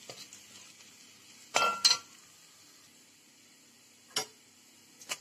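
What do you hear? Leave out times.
A perforated steel spoon clinking and scraping against a wok while stirring frying onions, in irregular clusters of sharp clinks with brief ringing, separated by pauses.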